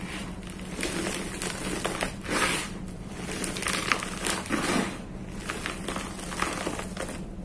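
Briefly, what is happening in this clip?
Hands crushing and squeezing crumbly reformed gym chalk (a school-chalk and cornstarch powder mix), making dry crunching and crackling. Scattered, softer crackles come first.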